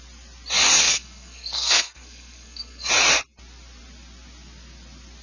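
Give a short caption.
Barn owls giving harsh hissing screeches in a nest hollow.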